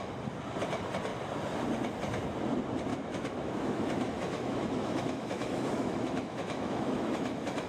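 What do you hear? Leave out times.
Tokaido Shinkansen 700 series train running past.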